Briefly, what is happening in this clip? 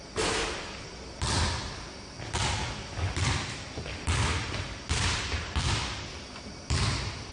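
A basketball bouncing on a hardwood gym floor: about a dozen irregularly spaced thuds, each echoing in the large hall.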